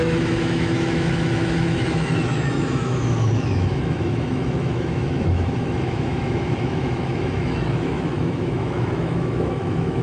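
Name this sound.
CNC spindle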